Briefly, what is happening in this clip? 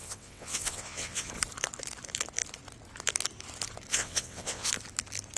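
Sulphur-crested cockatoos cracking and husking sunflower seeds and raking through a tub of loose seed mix with their beaks: a rapid, irregular run of crunches and clicks.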